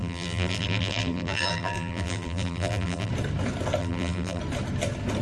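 Steady low hum of a running kitchen appliance motor. Over it come handling sounds: a ringing clink about one and a half seconds in and a sharp tap near the end.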